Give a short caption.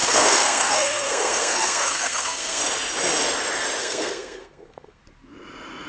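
Shitali breath.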